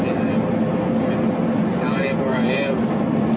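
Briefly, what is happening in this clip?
Car cabin noise while driving: a steady engine drone with an even low hum, under road and tyre noise.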